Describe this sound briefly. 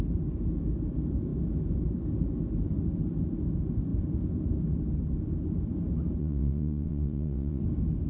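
Boeing 737-700 with CFM56-7B engines at takeoff thrust, heard inside the cabin over the wing: a steady low rumble through the takeoff roll, liftoff and initial climb.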